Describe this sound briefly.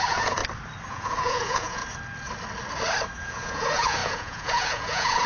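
A radio-controlled rock crawler's electric winch whines in a series of short bursts as it pulls the truck up over a rock. Under it is a steady low rumble.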